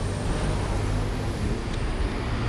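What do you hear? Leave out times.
A bus engine running close by, a loud, steady low rumble with street traffic noise.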